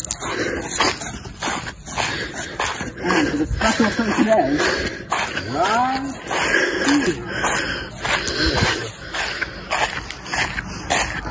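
Footsteps swishing through grass and dry fallen leaves, with a few indistinct voice sounds partway through.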